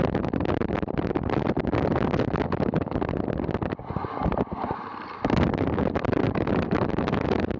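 Cyclocross bike ridden over bumpy grass, heard through a camera mounted on the bike: a loud, dense rattle of knocks with wind on the microphone. It eases off about four seconds in for a second and a half, then comes back loud.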